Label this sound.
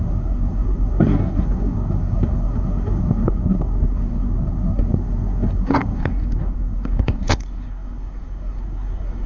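construction machinery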